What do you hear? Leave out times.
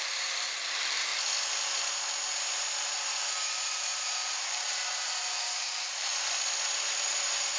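A 14-inch 1200 W abrasive cut-off saw running, its spinning abrasive wheel grinding the edge of a steel knife blank pressed against it. Steady loud grinding over the motor's whine, easing off briefly a couple of times as the blade is shifted.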